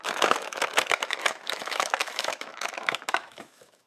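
Clear plastic blister packaging crinkling and crackling as an action figure is pulled free of its moulded tray. It dies away about three and a half seconds in.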